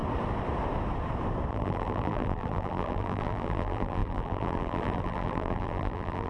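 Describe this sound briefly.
Steady rush of wind over a GoPro camera mounted on a hang glider, from the airflow of the glider in flight. It is an even noise with no breaks.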